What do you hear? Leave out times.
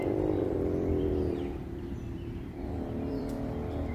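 Small mini bike motor running steadily at speed.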